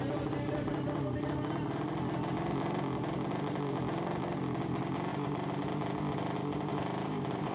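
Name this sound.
motorcycle engine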